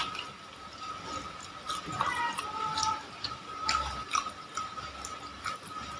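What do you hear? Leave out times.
Wet, sticky clicks and squelches of raw fish flesh and skin being pulled and torn apart by hand, in irregular small bursts.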